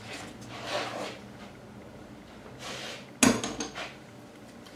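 Handling noise at a wooden work table: soft rustles, then one sharp knock about three and a half seconds in, followed by a couple of lighter taps, as a hand moves paper and picks up a marker.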